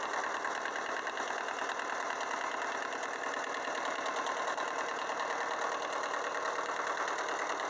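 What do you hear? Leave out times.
Kubota B5000 compact tractor's two-cylinder diesel engine idling steadily.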